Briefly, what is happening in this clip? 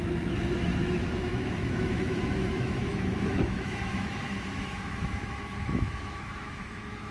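Sydney Trains double-deck electric train pulling out and accelerating, its traction motors whining in a pitch that rises slowly over the rumble of wheels on rail. A couple of knocks come late on as it clears.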